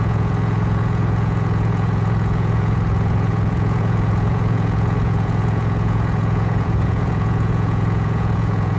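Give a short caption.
Honda CMX1100 Rebel DCT's parallel-twin engine and exhaust at a steady highway cruise, holding an even, unchanging pitch.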